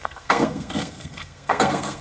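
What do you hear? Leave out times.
Kitchen handling noise from bread-making work: a small click.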